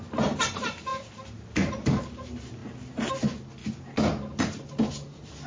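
Irregular metallic clinks and knocks, about nine in all, the loudest a little over three and a half seconds in, as a bolt and steel spring-mount hardware are handled and fitted at a golf cart's rear leaf spring.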